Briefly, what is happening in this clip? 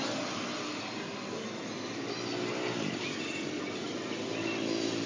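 Street traffic: engines of passing motorbikes and cars running steadily, their hum rising and falling in pitch as they go by.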